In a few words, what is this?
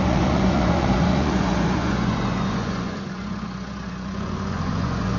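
backhoe loader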